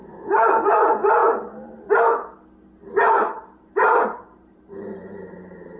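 A dog barking: three quick barks in a row, then three single barks about a second apart.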